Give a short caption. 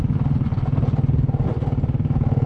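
Small motorcycle engine running at a steady speed under way, with a fast, even putter.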